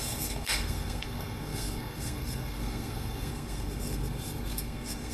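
Marker cap pulled off with a sharp click about half a second in, then the felt tip of a double-ended marker stroking faintly on paper.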